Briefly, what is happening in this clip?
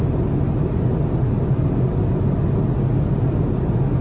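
Steady low drone of an Airbus A330-900neo's cabin in cruise: engine and airflow noise heard from an economy seat, even and unchanging throughout.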